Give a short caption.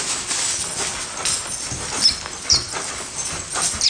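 Horse trotting in long lines on arena dirt: irregular hoofbeats, with short high-pitched squeaks scattered through.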